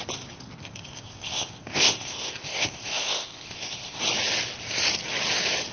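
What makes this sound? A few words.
dry leaves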